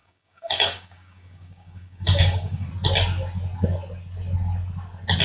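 Four computer mouse clicks: one about a second in, two close together in the middle and one near the end, over a faint low hum.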